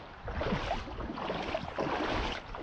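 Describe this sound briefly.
Shallow creek water running over stones, with wind rumbling on the microphone; the sound swells and dips unevenly.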